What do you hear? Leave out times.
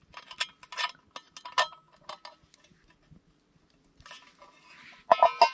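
Irregular clinks, knocks and scrapes of a metal mess tin and spoon being handled, some strikes ringing briefly.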